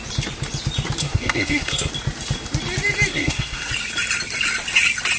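Bullock carts heavily loaded with paddy straw passing on a dirt track. A steady low thumping of about eight beats a second stops about three and a half seconds in, with voices.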